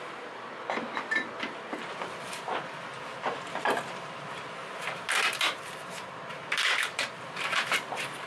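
Hands handling rusty sheet metal, bricks and birch bark at an old brick stove: scattered light knocks and scrapes, with two louder scraping noises about five and a half and seven seconds in.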